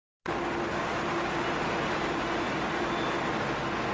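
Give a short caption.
Steady, loud drone of spray-booth machinery running during painting, an even rush with a constant low hum.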